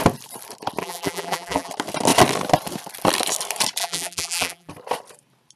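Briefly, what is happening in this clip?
Clear plastic shrink wrap torn off a trading-card box and crumpled by hand.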